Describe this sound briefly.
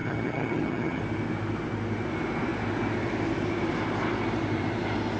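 Jet airliner passing low on approach to land.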